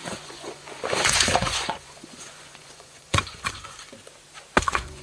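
Three sharp blows of an axe striking wood, about a second and a half apart. The first is the loudest, with a short rustle of wood and debris after it.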